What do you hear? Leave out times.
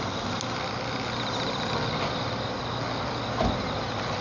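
Insects trilling in one steady, unbroken high-pitched tone. Underneath.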